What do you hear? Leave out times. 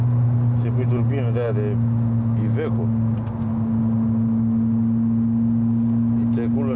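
Volkswagen Golf GTI's turbocharged four-cylinder engine heard from inside the cabin, pulling at a steady speed with road and tyre noise underneath.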